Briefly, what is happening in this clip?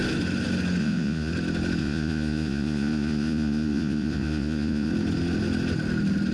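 Homemade go-kart's engine running as the kart is driven, its speed rising and falling again and again as the throttle is worked.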